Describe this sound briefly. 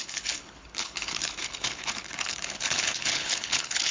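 Clear plastic sleeves of nail sticker packs being handled, crinkling on and off.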